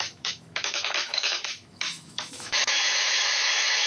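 A quick run of sharp clicks and knocks as a clamped wooden frame is handled. About two-thirds of the way in, a King radial arm saw starts running and cutting through wood with a steady noise.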